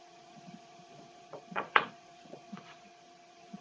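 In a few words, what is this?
hum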